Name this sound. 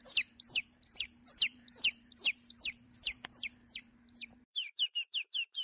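pig, chick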